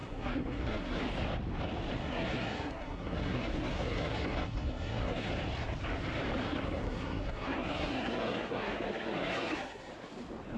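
Steady rush of wind on the microphone with skis sliding on snow during a downhill ski run, easing about nine and a half seconds in.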